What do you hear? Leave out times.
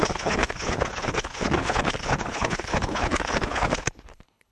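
Strong wind buffeting over the microphone of a GoPro strapped to a falling rifle, rushing and fluttering unevenly as it drops through the air.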